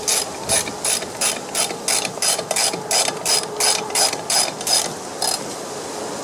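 Socket ratchet wrench clicking as it turns the mower blade's centre bolt, in a steady rhythm of about three strokes a second, stopping about a second before the end.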